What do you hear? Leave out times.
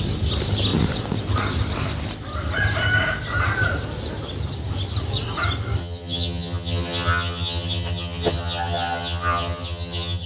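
Birds chirping in quick high repeated notes, with a rooster crowing and chickens clucking.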